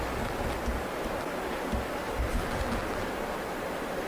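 Steady low hiss of room noise picked up by a handheld camera's microphone, with a few soft low bumps from the camera being held and moved.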